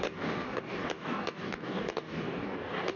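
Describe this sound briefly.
Aerial fireworks going off.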